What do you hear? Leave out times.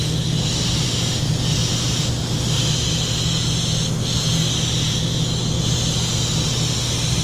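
Airbrush spraying paint.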